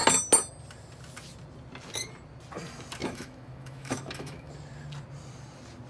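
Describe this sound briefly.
Metal clinks and clatter of wrenches, nuts and bolts being handled as a steel blade attachment is bolted onto a hi-lift jack's bar: scattered sharp clicks.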